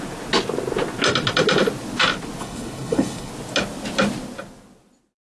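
Handling noise from a camera being moved: separate sharp clicks and knocks, with a quick rattling run of about six clicks near one and a half seconds in, before the sound fades out.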